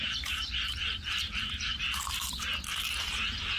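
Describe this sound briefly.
A chorus of frogs calling steadily in quick, repeated pulses.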